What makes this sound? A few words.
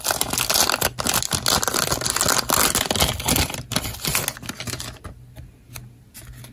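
plastic wrapper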